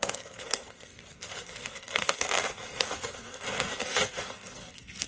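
Clear plastic glove packaging crinkling and crackling as it is pulled open and a pair of football gloves is drawn out of it, with sharp crackles and the densest rustling in the middle of the stretch.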